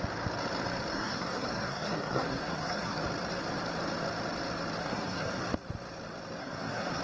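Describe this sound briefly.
Johnson 90 hp V4 two-stroke outboard running steadily at slow trolling speed, under a wash of water and wind noise.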